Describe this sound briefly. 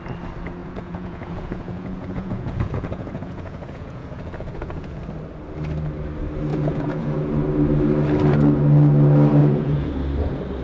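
Longboard wheels rolling over pavement slabs with a rough rumble and occasional clicks at the joints, over steady road traffic.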